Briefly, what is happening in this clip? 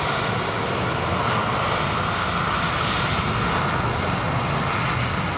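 Boeing 727-200's three Pratt & Whitney JT8D turbofan engines running.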